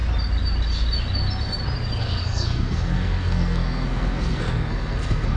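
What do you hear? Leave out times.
Street ambience while walking, with a steady low rumble on the microphone throughout.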